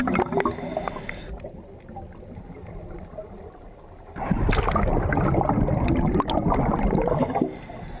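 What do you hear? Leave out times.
Scuba regulator underwater.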